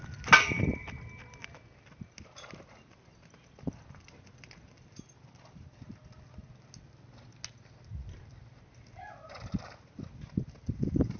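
A horse's hooves beating on the dirt of a round pen as it is ridden, louder near the end as it comes closer. About half a second in there is a sharp clang that rings on briefly.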